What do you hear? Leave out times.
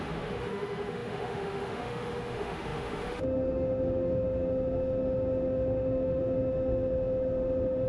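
Self-propelled forage harvester chopping maize: a steady heavy-machinery drone with a held, even hum.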